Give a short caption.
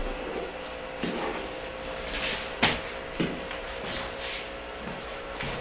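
Scattered soft clicks and taps from a stylus and mouse while letters are handwritten and tools are picked on a computer whiteboard, over a steady faint hum.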